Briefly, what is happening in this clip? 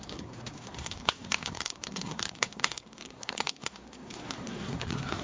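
Wood campfire crackling, with frequent sharp, irregular pops as the flames burn through split wood and kindling.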